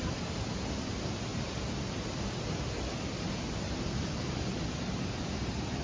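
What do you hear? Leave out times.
Rushing white water of a fast stream cascading into a rocky pool: a loud, steady rush.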